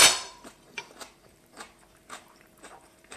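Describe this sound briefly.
Close-miked chewing of roast chicken: wet mouth smacks and small clicks at irregular intervals.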